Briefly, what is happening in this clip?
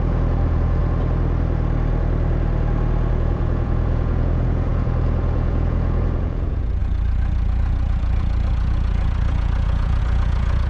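Massey Ferguson tractor's four-cylinder diesel engine idling steadily.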